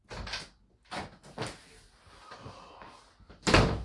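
A door opened and handled as someone comes into a small room: a few short knocks and rustles, the loudest near the end.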